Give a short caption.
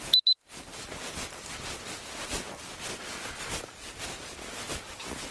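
Wind buffeting the microphone over footsteps swishing through tall grass.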